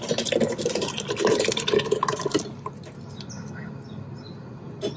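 Thick blended chili paste pouring from a blender jug into a pot of fish stock, splashing and glugging for about two and a half seconds, then trailing off to faint drips as the jug empties.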